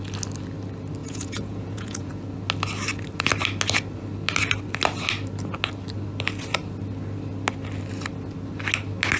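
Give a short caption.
A cat eating wet cat food from a bowl: chewing in short bursts of clicks, with quiet pauses between bursts.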